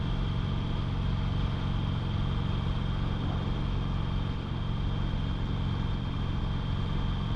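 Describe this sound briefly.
2008 Harley-Davidson Sportster 883L's air-cooled V-twin running steadily at cruising speed in fifth gear, with wind and road noise over it. The engine note stays even throughout.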